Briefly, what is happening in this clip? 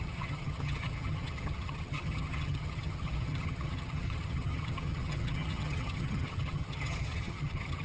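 Mountain bike riding over a rooty, rocky dirt trail: tyres rumbling on the ground, with the bike and camera rattling through a steady run of small jolts.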